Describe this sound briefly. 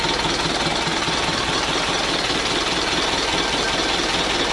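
Old stationary engine running steadily at an even pace.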